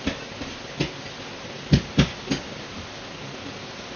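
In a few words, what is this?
knocks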